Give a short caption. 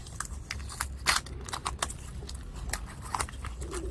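Small plastic model-kit parts handled and fitted together: an irregular run of sharp plastic clicks and short rasping scrapes.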